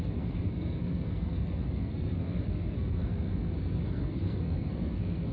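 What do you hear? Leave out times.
Steady cabin noise inside an Airbus A320 descending on approach: the jet engines and the airflow past the fuselage make a constant, deep rush.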